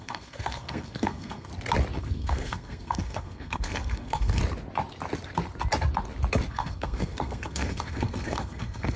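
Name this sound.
horse hooves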